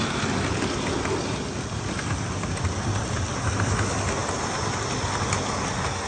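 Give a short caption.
Model railway trains running on the layout: a steady rolling rumble and whirr of wheels and motor on the track, with a few small clicks.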